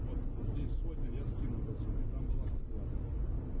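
Steady road and engine rumble heard inside a car's cabin while it cruises at highway speed.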